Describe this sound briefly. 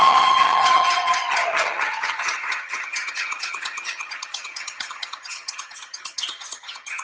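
Audience applauding.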